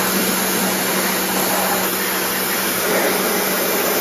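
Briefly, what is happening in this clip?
Pressure washer running with a steady hum, its water jet hissing and spattering against the lawn mower's deck.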